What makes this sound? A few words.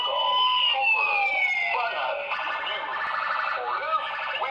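siren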